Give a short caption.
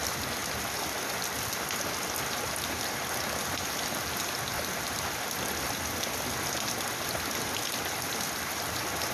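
Steady rain falling, an even wash of noise with scattered sharp taps of individual drops hitting a surface.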